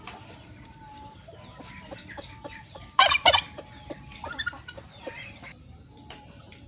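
Chickens clucking, with one loud short series of calls about three seconds in.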